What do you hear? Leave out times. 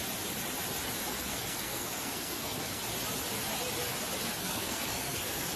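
Steady rushing of a waterfall pouring into the elephant pool, an even hiss with no breaks, with faint voices of people nearby.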